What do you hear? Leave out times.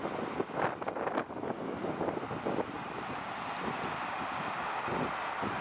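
Caterpillar C7 diesel engine of a Sterling L8500 grapple truck running steadily, driving the hydraulics while the grapple boom swings and lowers.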